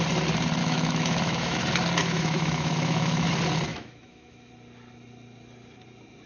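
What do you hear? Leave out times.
Consew 226 industrial walking-foot sewing machine running steadily, stitching through denim with a long stitch.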